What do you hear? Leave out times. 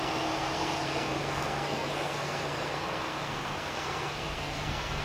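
Airport apron ambience.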